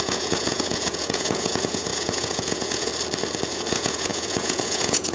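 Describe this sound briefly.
Gasless flux-core wire welder (WR0-250) arc crackling and sizzling steadily without a break while a bead is laid with stainless steel wire on a 6 mm plate.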